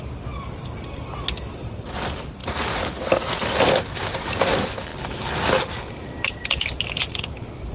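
A black plastic bin bag rustling for a few seconds as it is rummaged through, followed by a quick run of sharp metallic clinks as steel gearbox gears and shafts from a Suzuki RM85 engine are handled. A dull thump comes just before the end.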